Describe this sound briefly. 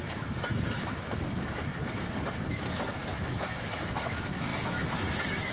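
Pakistan Railways passenger coaches rolling slowly into a station, heard from an open coach doorway: a steady rumble of wheels on the track with faint, scattered clicks.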